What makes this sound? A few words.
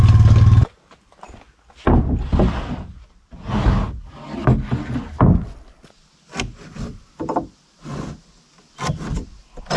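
circular saw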